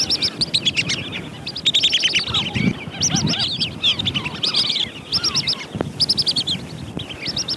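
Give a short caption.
Flock of wandering whistling ducks calling: a dense, unbroken chorus of short, repeated high whistles. It is a lure recording for drawing wild whistling ducks in to trap.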